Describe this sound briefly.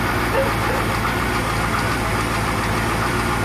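Inboard sterndrive engine of a 1998 Wellcraft Eclipse boat idling steadily on its first run.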